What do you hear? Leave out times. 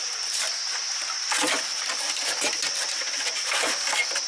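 Bamboo poles clicking, knocking and rattling as thin split-bamboo strips are threaded between them and pulled tight to lash a bamboo floor, in irregular clusters of taps and scrapes. Behind it, insects drone steadily at a high pitch.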